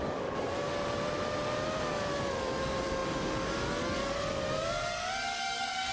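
Electric motors and propellers of an LS210 FPV racing quadcopter, heard through its onboard camera: a steady whine over a rush of wind. The pitch sags slightly, then climbs from about five seconds in as the throttle is opened.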